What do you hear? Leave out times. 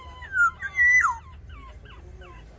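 Black-naped orioles calling in an aviary.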